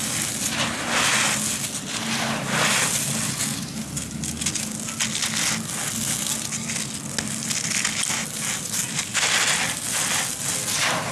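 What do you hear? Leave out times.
Hands squeezing and crumbling dry, porous handmade lumps of gritty floor material, a run of crunches with grit and dust pouring onto the pile.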